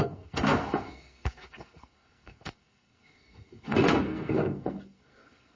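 Knocks and rustling from someone moving about inside a Jeep CJ5's cab under a vinyl soft top. There is a loud knock with rustling about half a second in, a couple of light clicks, then a longer, louder bump and rustle around three and a half seconds in.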